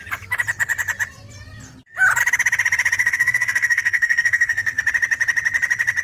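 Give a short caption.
White-crested laughingthrush calling in long bouts of rapid, chattering notes.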